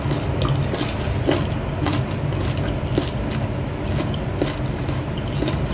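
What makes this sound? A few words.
chewing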